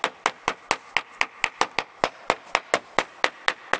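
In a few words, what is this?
hammer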